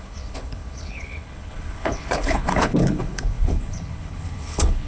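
Old pickup truck's door being opened: a run of handle and latch clicks and knocks, the loudest about three seconds in, with another sharp click near the end.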